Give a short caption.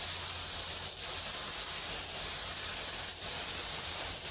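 Compressed-air paint spray gun hissing steadily as its trigger is held through spray passes on a truck bedside.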